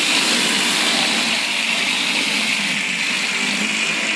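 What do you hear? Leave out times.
Analog model trains running on the layout: the small electric motors whir and the wheels roll over the track as a steady whirring.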